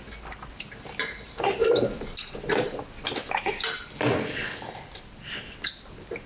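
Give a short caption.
A baby mouthing and gnawing on plastic teething toys, with irregular small clicks and clacks of the hard plastic.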